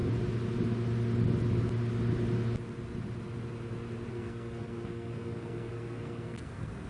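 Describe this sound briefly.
Outdoor ambience with gusts of wind rumbling on the microphone.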